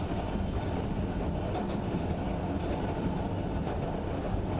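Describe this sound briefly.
Sangi Railway Hokusei Line 270-series narrow-gauge electric train running steadily along the track at an even speed.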